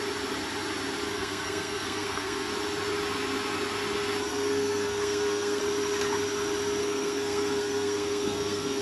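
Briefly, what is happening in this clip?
Canister vacuum cleaner running steadily, a constant hum and rush of air.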